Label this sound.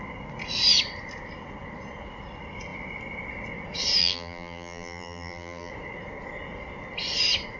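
owl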